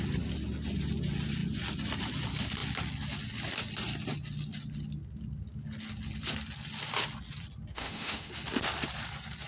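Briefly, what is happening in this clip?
Clear plastic wrap crinkling and tearing as it is cut with scissors and pulled off a pair of sneakers, with a few sharp snaps and clicks.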